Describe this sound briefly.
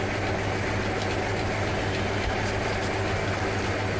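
Steady background noise with a constant low hum and rumble, the kind the uploader himself calls too much noise in his recording.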